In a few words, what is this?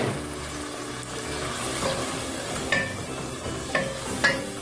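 frying food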